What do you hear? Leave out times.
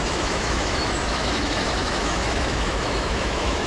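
Steady rush of a small river's flowing water.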